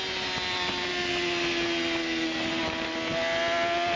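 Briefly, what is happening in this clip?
Yamaha R6 inline-four race engine at high revs, heard onboard while racing.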